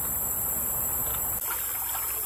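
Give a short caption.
Feet wading through a shallow stream, the water sloshing irregularly, over a steady high-pitched drone of insects.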